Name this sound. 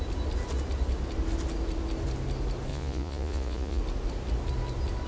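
ticking music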